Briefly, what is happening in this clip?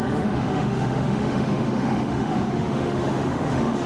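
Scania N113DRB double-decker bus's 11-litre straight-six diesel engine running as the bus drives.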